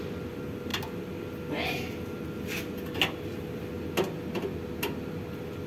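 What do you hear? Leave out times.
Screwdriver work on a fuel dispenser's sheet-metal cabinet: scattered light clicks and knocks from the screwdriver, screws and panel.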